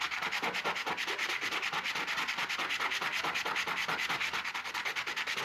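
A rough stone rubbed by hand back and forth on wet sandpaper, a rapid even scraping at about five strokes a second, grinding a face flat to open the stone and show its pattern.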